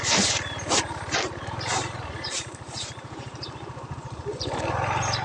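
A small engine running steadily, with several short sharp knocks.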